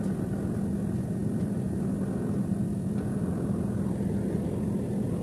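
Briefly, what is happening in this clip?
Steady hum of running air-conditioning condensing units, a constant low drone that does not change.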